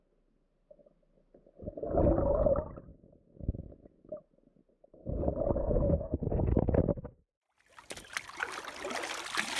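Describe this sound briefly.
Muffled gurgling and sloshing of stream water, heard with the microphone underwater, in four bursts.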